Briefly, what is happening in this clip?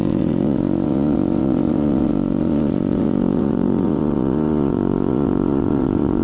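Honda MetRuck scooter's small engine running under way, with wind rush over the helmet-mounted camera.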